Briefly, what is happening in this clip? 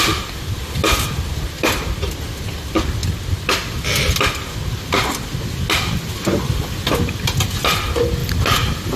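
Hammering on bamboo siding poles.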